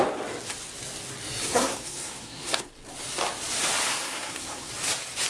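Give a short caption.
Cardboard Priority Mail box being opened by hand: irregular tearing, rustling and crinkling of cardboard and paper, with scattered knocks and scrapes.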